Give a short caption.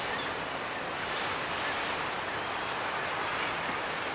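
Steady wash of sea surf breaking at the foot of sea cliffs.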